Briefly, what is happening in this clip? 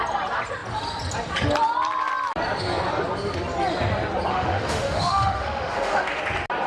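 Basketball dribbled on a hardwood gym floor, with players and spectators shouting in a large echoing sports hall.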